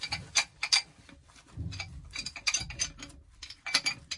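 Irregular metal clicks and clinks of a wrench being handled and set onto a brass threaded adapter on a copper pipe, with some low rustle of gloved hands between the clicks. The sharpest clicks come at the start and again about four seconds in.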